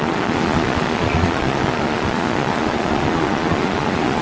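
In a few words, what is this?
ocean surf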